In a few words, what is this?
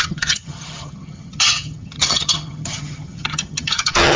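rifle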